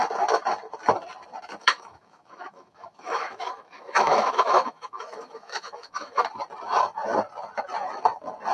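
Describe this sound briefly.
Inflated latex twisting balloons rubbing and squeaking against each other as they are pushed, squeezed and threaded through a woven balloon heart. The sound comes in irregular bursts with short pauses.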